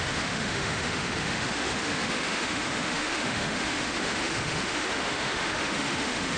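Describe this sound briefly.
Loud steady rush of airflow over the FPV Raptor plane's onboard camera microphone, with the faint steady whine of the plane's electric motor and propeller running under it.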